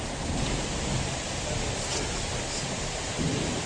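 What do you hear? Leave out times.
Steady rushing, rain-like noise of water in a large indoor diving tank hall, with faint voices under it.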